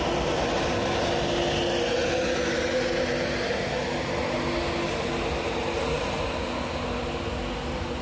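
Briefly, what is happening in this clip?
Class 91 electric locomotive passing close by at the head of its train.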